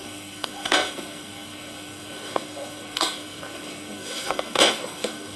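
Three sharp clicks or knocks of hard objects being handled, about two seconds apart, over a faint steady hum.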